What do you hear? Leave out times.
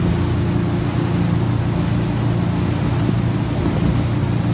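A tour boat's engine running steadily, heard from inside its windowed passenger cabin.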